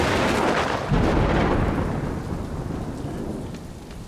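A thunderclap breaks suddenly, and a deep rumble swells again about a second in before slowly dying away.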